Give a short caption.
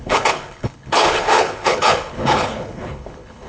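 A spare wheel with an all-terrain tyre being lifted onto a rear tire carrier and worked onto its wheel studs: rubber and wheel knocking and scraping against the metal carrier.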